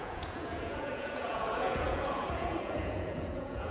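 Reverberant gymnasium sound between volleyball rallies: players' voices, with scattered short knocks of a volleyball bouncing on the wooden floor.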